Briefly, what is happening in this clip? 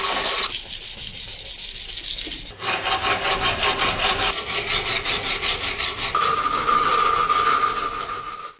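Steel dagger blade clamped in a vise and sanded by hand: fast, even back-and-forth strokes of abrasive scraping over the metal, in several short stretches.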